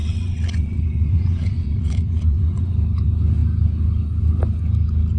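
A pig-tailed macaque chewing corn on the cob: a handful of short crisp clicks and crunches, scattered irregularly, over a steady low rumble.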